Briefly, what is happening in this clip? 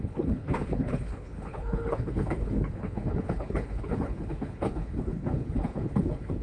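Passenger train running at speed, heard from on board: a steady rumble with the wheels clattering over rail joints.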